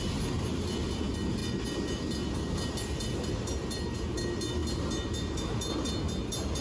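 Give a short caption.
Union Pacific freight train of autorack cars rolling past: a steady rumble of steel wheels on the rails, with a few brief high squeaks.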